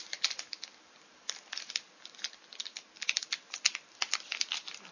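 Foil wrapper of a Pokémon Sun & Moon Burning Shadows booster pack crinkling in the hands: a short run of sharp crackles, a brief pause, then steady crinkling from about one and a half seconds in.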